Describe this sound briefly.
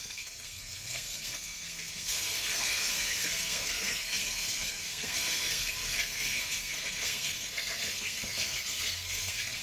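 Rohu (rui) fish pieces frying in very hot oil in a kadai: a steady, hissing sizzle.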